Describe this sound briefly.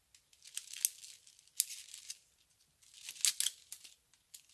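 Plastic piping bag covered in alphabet cube beads crinkling and crackling as it is handled and snipped with scissors, with sharp clicks.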